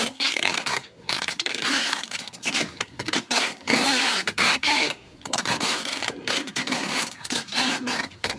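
Clear packing tape being pulled off its roll and wrapped around a cardboard box, a rasping tear in several long pulls broken by short pauses.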